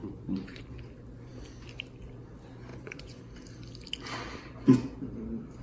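Mouth sounds of people chewing pizza fast, with soft wet clicks. A short vocal sound about five seconds in is the loudest moment.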